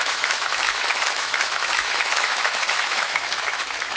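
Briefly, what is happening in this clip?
A large audience applauding.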